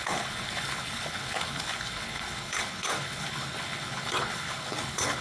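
Onion and spice masala frying in hot oil in a metal kadai, a steady sizzle, while a spatula stirs it and knocks against the pan about eight times at uneven intervals.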